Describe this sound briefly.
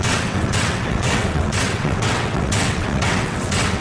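Béché 500 kg air power hammer upsetting a glowing billet held on end.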